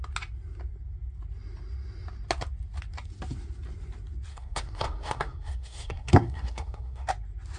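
Hard plastic case of a Festool 18 V battery pack being pried apart by hand and screwdriver: irregular sharp clicks and cracks, busiest about four and a half to seven and a half seconds in.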